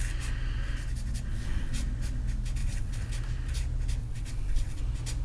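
Felt-tip marker drawing and writing on paper: a run of short, scratchy pen strokes that grow louder near the end, over a steady low electrical hum.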